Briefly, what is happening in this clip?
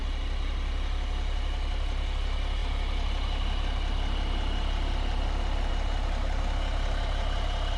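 The fire pumper's Cummins ISC inline-six diesel engine idling steadily.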